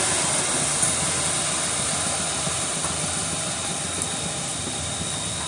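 Steady hiss of a lit gas stove burner and a little water heating in the hot wok.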